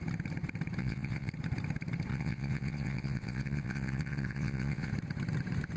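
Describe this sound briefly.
Racing kart engine (F400 class) idling steadily, heard close up from the kart itself.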